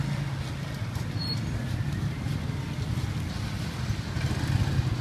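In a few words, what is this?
traffic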